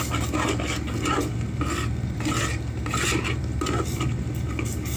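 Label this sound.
stirring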